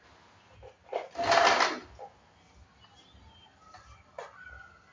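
Small electric sewing machine running in one short burst of stitching about a second in, lasting under a second. A few light clicks and knocks follow.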